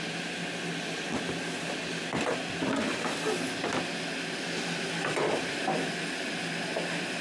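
A knife clacking and knocking a few times against a plastic cutting board as diced green bell pepper is handled, over a steady background hiss. Near the end, a run of lighter clatters as the pepper pieces are tipped off the board into a saucepan.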